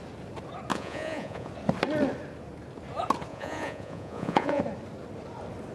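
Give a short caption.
Tennis rally on a grass court.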